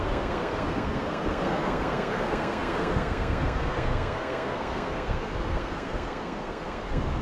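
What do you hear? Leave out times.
Ocean surf breaking and washing over a rocky volcanic reef shelf.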